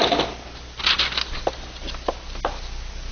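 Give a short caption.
Chalk tapping and scratching on a chalkboard as numbers and tree lines are written, in a scatter of sharp ticks and short scratches.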